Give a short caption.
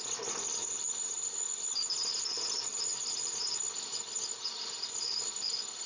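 Stainless steel whistling tea kettle coming to the boil, with water spitting from the spout.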